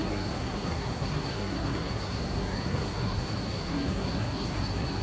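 Field crickets chirring steadily in a high, thin continuous band over a low, even outdoor rumble.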